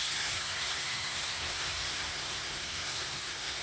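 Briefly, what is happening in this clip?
HO-scale model train running on shelf track.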